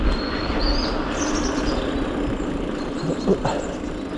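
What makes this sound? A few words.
bird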